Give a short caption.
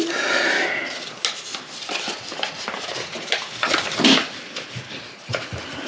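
Paper being handled and folded on a craft table: rustling and scraping.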